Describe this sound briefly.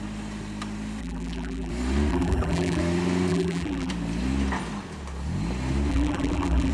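Rock buggy's engine pulling at low speed as it crawls over boulders.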